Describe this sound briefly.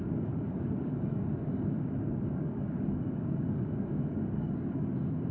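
Steady cabin roar of a Boeing 737 MAX 8 in cruise, heard from a window seat over the wing: engine and airflow noise, deep and even, with a faint high whine.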